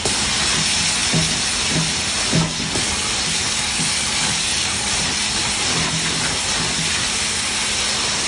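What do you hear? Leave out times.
Hot-water carpet extraction wand pulled across carpet, its vacuum suction and spray making a loud, steady hiss, with a low hum that comes and goes.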